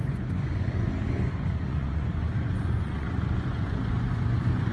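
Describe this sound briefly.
Street traffic.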